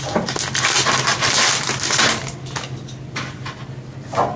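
Plastic wrapper of a trading card pack crinkling as it is handled and torn open, dense for about two seconds and then quieter, fainter rustles.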